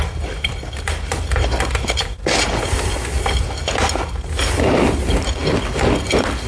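A steel nail bar stabbing and churning through a damp mix of sawdust and vegetable oil in a plastic bucket: irregular scraping and knocking strokes, over a low steady hum.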